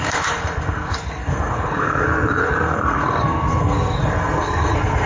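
Street traffic at a road junction with wind rumble on the microphone. A few sharp clicks come in the first second and a half, then a short high beep repeats about every three-quarters of a second.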